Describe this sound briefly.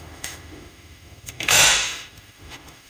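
Steel gears and shafts of an opened Mercedes G W463 transfer case clinking and clunking as they are handled, seated and turned by hand.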